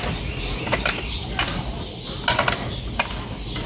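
Choke and throttle linkage on a Yamaha 25 hp outboard's carburetor being worked by hand, giving six or so sharp clicks at uneven intervals.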